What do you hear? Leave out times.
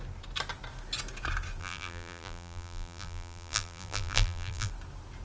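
Scattered light clicks and taps of a 3D-printed plastic hopper, a small stepper motor and screws being handled, over a steady low hum.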